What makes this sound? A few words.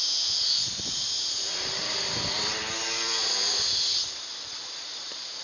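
insects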